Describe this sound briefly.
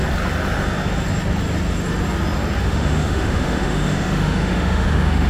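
Town-centre street ambience: a steady low rumble and hum.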